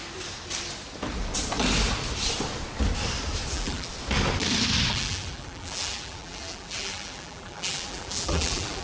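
Aikido throws ending in breakfalls: a body slaps and thuds down onto tatami mats, once about one and a half seconds in and hardest about four and a half seconds in, with lighter thumps near the end.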